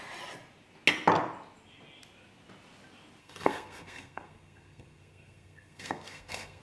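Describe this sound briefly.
Kitchen preparation sounds: irregular knocks and light scrapes of things being handled on a hard surface.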